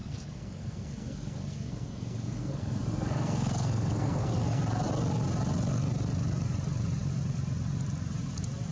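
Low rumble of a passing road vehicle, swelling to its loudest in the middle and fading again.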